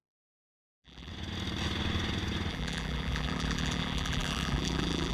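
Dirt bike engine running steadily while riding, heard from a camera mounted on the bike, with wind noise on the microphone. It cuts in suddenly about a second in, after silence.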